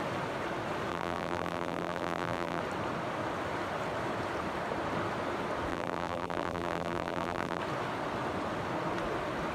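Small forest stream running over a shallow riffle: a steady, even rush of water.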